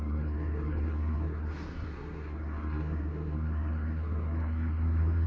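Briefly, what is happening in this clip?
COBB Stage 3–tuned Ford Focus ST's turbocharged 2.0-litre four-cylinder engine heard from inside the cabin under way, with a steady low drone. Its pitch climbs slowly through several long pulls.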